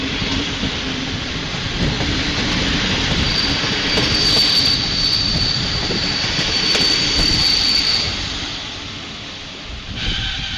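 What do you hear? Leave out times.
PKP EP07 electric locomotive and a long train of passenger coaches rolling slowly past, steel wheels clattering and knocking over rail joints.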